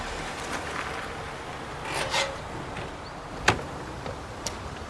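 A car pulling up, with a short scraping rasp about two seconds in, then a sharp click, the loudest sound, as the driver's door of the Volkswagen Passat is unlatched and swung open, followed by a few fainter knocks.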